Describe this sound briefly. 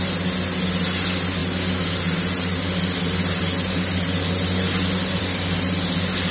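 Gravity-feed airbrush spraying paint in a steady airy hiss over a steady low hum.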